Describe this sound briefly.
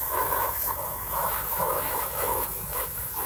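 Garden hose spray nozzle hissing, its water spattering onto a clear plastic yurt window panel as it is rinsed clean.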